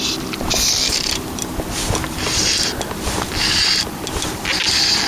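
Fly line being stripped in by hand during a streamer retrieve: a rasping swish of line through the fingers and rod guides, repeated irregularly about once a second.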